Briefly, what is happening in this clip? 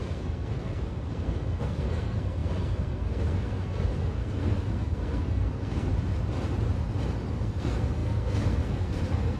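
Empty freight cars rolling across a steel truss railroad bridge.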